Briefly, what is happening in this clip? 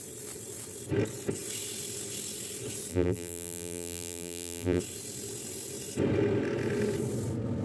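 Sandpaper held by hand against a wooden bowl of ash, mahogany and walnut spinning on a wood lathe: a steady scratchy hiss over the lathe motor's hum.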